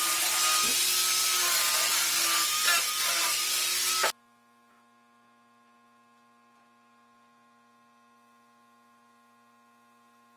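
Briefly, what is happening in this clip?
A pneumatic brad nailer firing about ten quick shots into pine boards.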